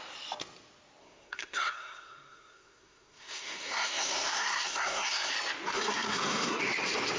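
Compressed-air blow gun hissing steadily as it blows the work area clean, starting about three and a half seconds in. It follows a few short knocks in the first two seconds.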